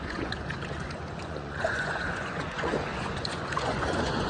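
Shallow seawater sloshing and lapping, with small splashes from swimmers close to the microphone and a steady low hum underneath.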